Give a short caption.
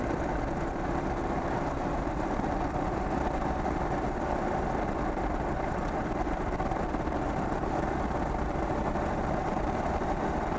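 Engine and road noise of a vehicle driving at a steady speed on a paved road, a constant drone heard from inside the vehicle.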